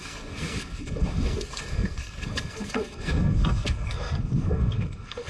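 Wind rumbling on the microphone, with scattered clicks and knocks. Near the end comes a splash as a hooked Chinook salmon thrashes at the surface beside the boat.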